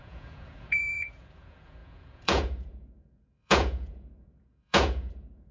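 A shot timer's short start beep about half a second in, then three shots from a Taurus RT 889 .38 Special revolver firing +P+ ammunition, a little over a second apart, each ringing out in the indoor range; a fourth shot comes right at the end.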